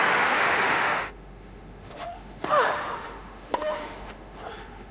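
Crowd applauding, cut off suddenly about a second in; then a tennis rally on grass, racket strikes of the ball, the two loudest each followed by a player's short cry falling in pitch.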